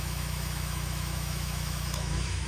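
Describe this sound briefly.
Pressure washer spraying a high-pressure jet of water, a steady hiss over the steady drone of the rig's engine and pump.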